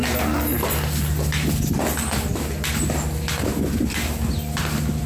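Footsteps of several people walking on a hard floor, sharp clicking steps roughly every half second, over a steady low hum.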